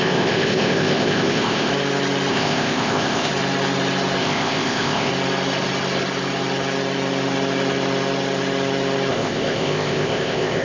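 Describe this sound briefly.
Quicksilver ultralight's engine running steadily in flight, climbing out after a low pass over the airstrip without landing.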